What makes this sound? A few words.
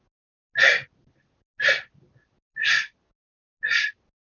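breathing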